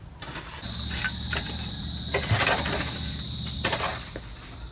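Steady high-pitched insect drone starts suddenly about a second in and fades away near the end; a single sharp knock midway is the loudest moment.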